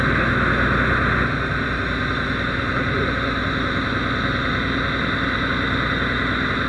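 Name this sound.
road traffic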